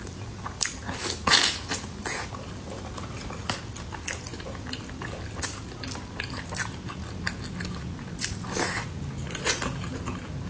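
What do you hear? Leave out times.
Close-miked mouth sounds of a person biting and chewing pan-fried buns.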